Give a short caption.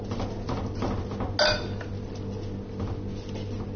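A metal spoon scraping and tapping softly on a glass bowl as it spreads wet masala over marinated fish pieces.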